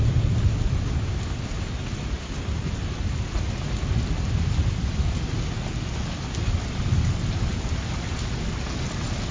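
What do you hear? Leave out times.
Thunder rumbling over steady rain.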